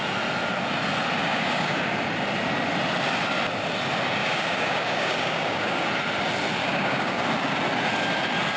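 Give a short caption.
F-35B Lightning II hovering in vertical-landing mode, its jet engine and shaft-driven lift fan running.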